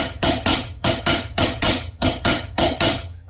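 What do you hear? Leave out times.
Small hammer tapping a thin metal pin into a 3D-printed plastic toy.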